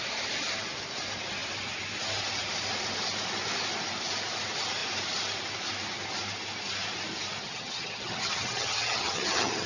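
Pet-food production line machinery running: a steady low hum under a dense, even hiss.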